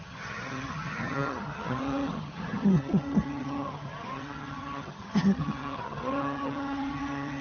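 Snowmobile engine revving up and down again and again as the sled is worked through deep snow on a slope, then holding a steady pitch near the end. A few short loud knocks come about two and a half and five seconds in.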